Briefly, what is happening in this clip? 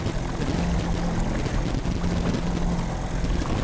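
Fishing boat's outboard motor running steadily at trolling speed, a low even hum under wind and water noise.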